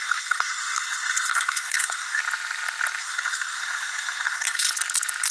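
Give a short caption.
Small clicks and taps of plastic model-kit parts being handled and worked off the sprue.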